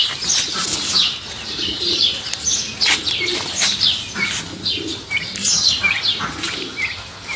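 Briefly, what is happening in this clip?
Small birds chirping continually, many short high chirps overlapping.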